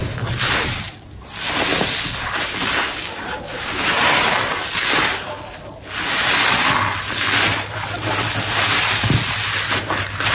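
Soap-soaked kitchen sponges squeezed in gloved hands in thick dish-soap suds: wet squelching and fizzing foam, coming in several slow squeezes each a second or two long.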